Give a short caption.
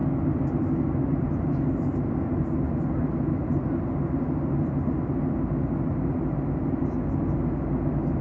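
Steady cabin noise inside a Boeing 737 MAX 8 early in its descent: the drone of its CFM LEAP-1B turbofans and the rush of air past the fuselage, with a faint steady whine.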